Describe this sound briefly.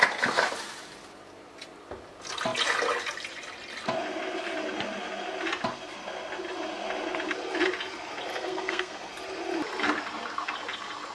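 Braun drip coffee maker brewing: water gurgling and hissing through the machine and coffee dripping into the glass carafe.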